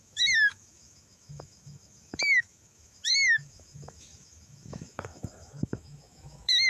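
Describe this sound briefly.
A kitten mewing over and over.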